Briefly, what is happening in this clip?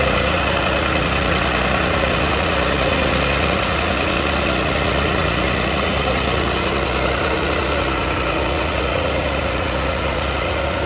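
New Holland 3630 TX Super tractor's 50 hp three-cylinder diesel running steadily under load as it pulls a tine cultivator through the soil.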